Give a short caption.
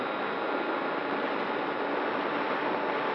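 Model plane in flight, heard from a camera on board: its motor and propeller make a steady whine of several high tones over a constant rush of air past the microphone.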